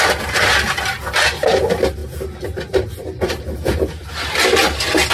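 Rummaging through things on a closet floor: a run of rustles, light knocks and clatters in separate bursts, the loudest about one and a half seconds in.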